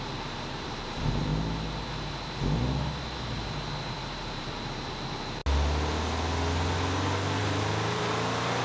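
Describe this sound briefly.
Toyota GT86's FA20 flat-four, fitted with an unequal-length header, running on a hub dyno.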